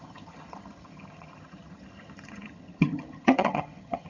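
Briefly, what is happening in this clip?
Hot water poured from a metal thermos flask into a brass teapot, a faint steady trickle.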